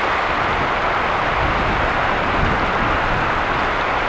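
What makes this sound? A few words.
stream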